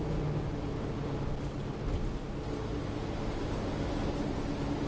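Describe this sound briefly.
Cabin sound of a New Flyer XDE40 hybrid city bus under way, with its Cummins L9 diesel and Allison EP40 hybrid drive running.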